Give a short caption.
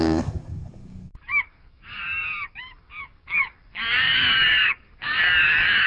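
Langur giving a run of loud, harsh, high-pitched screeching calls.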